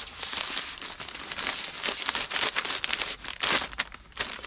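Graphene heated blanket being folded and stuffed into its fabric storage pouch: an uneven run of fabric crinkling and rustling.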